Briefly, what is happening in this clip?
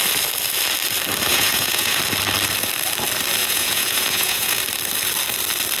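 Stick (shielded metal arc) welding with an E6013 electrode on steel rebar: the arc sizzles steadily.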